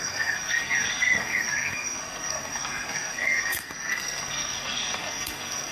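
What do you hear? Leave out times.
Outdoor ambience.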